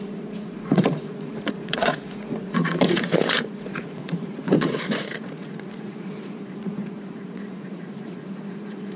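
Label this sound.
landing net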